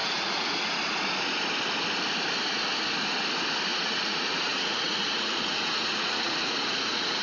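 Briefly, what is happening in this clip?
NLB Spin Jet rotary water-jetting head spraying 40,000 psi water from its spinning nozzles onto the floor: a loud, steady hissing scream with high tones that waver slightly.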